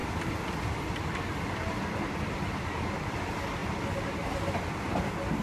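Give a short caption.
Steady running noise of a State Railway of Thailand passenger train heard from inside the carriage: wheels rumbling on the rails.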